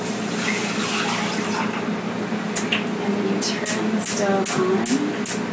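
Water poured from a glass measuring jug into a cooking pot, then a run of sharp clicks, about two or three a second, in the second half.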